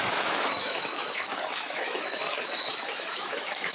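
A steady watery hiss, loud for the first second or so and then dropping to a lower level, with a few short, faint high tones over it.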